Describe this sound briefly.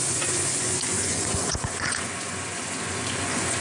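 Sliced onions hitting hot oil in a non-stick kadai.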